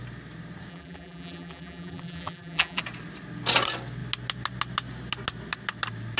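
Metal clinking while an angle grinder's disc is changed: a wrench and the steel disc and spindle parts knock together in a run of sharp clicks with a few louder clanks. A steady low hum runs underneath.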